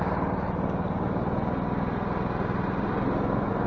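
Snowmobile engine running steadily while riding across snow.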